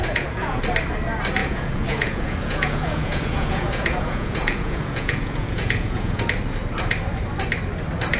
Guangzhou St., Taipei City - Vendors car
Taipei City, Taiwan